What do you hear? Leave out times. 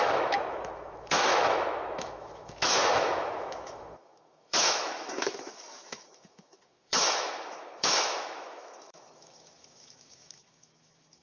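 Glock 21 Gen 4 pistol firing .45 ACP 230-grain rounds.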